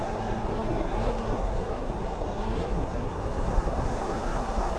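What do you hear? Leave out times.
Steady riding noise from a Yamaha XMAX 300 scooter under way in city traffic: engine and road noise blended into a loud, even rumble with no single event standing out.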